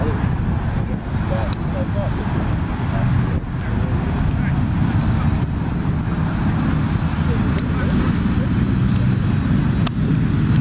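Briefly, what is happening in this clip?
Steady low rumble of road traffic, trucks and cars, with distant voices from the players mixed in.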